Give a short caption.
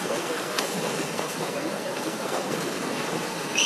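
Steady crowd din echoing in an indoor pool hall during a swimming race.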